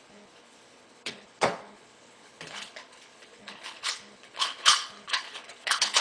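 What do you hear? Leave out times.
A 2x2 puzzle cube being turned fast during a speedsolve: rapid plastic clicking and clacking in flurries with short pauses between.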